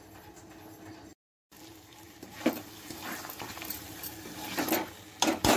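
A spatula scraping and stirring through chicken frying in a steel kadhai, with a steady faint sizzle underneath. The scrapes come one at a time, then a louder run of scrapes near the end.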